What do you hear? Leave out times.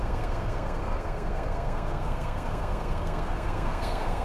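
Steady wind and road rumble of a KTM 390 Adventure motorcycle being ridden, as picked up by a rider-mounted microphone.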